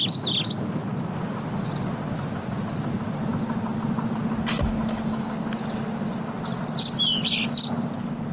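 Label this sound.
train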